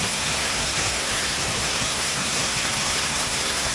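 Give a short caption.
A narrow waterfall pouring down a rock face into a pool.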